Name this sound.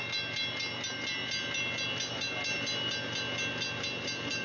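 crossing bell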